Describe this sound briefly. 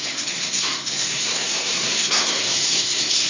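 Plarail battery-powered toy train running around its plastic track: a mechanical clatter of clicks and rattles from the motor, gears and wheels.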